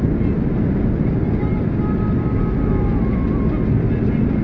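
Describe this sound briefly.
Steady low road and engine noise heard from inside a moving vehicle travelling along a city street.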